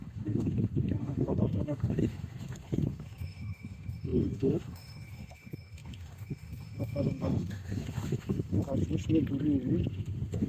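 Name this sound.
speech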